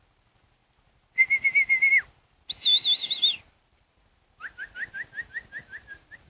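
Bird calls in three whistled phrases: a steady note that drops away at its end, a higher warbling note, then a quick run of about ten rising chirps.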